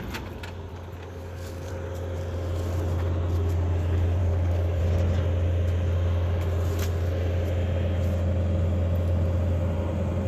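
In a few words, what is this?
skid steer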